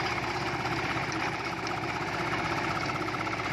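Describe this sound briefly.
Captain compact tractor's diesel engine running steadily under load, driving a rear-mounted rotavator that is tilling the soil.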